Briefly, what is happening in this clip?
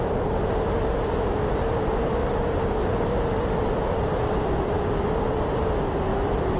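Yamaha YZF-R6S sport bike's inline-four engine running at a steady cruise, its single engine note wavering slightly in pitch over a loud, even noise of wind and road.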